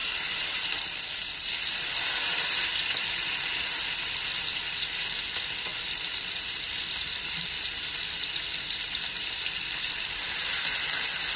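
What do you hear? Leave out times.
Marinated beef steaks sizzling in hot olive oil and butter in a nonstick frying pan; the sizzle swells in steps as more steaks are laid in with metal tongs. A few soft knocks come in among the sizzling.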